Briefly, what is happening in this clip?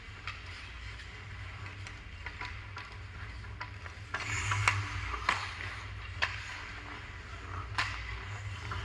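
Ice hockey skates scraping and carving on the ice.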